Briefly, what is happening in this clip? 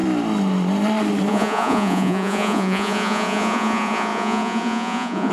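Small hatchback rally car's engine revving hard on a hill climb, its pitch climbing and dropping again and again as the driver shifts and lifts for the bends.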